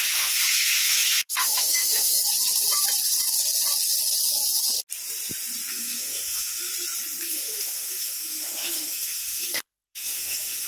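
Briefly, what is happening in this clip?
Hot oil sizzling in a nonstick frying pan as garlic, green chillies, leaves and sliced onions are stir-fried with a spatula.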